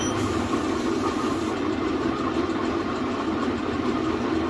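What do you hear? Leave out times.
Air compressor running steadily to feed an air spray gun, with the spray gun hissing as it sprays paint.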